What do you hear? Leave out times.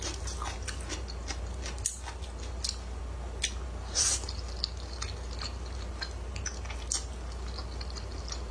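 Close-up eating sounds of a person chewing and slurping thick stir-fried rice noodles: wet mouth smacks and sharp clicks at an irregular pace.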